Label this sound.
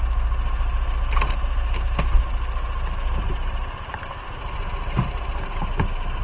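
motorcycle engine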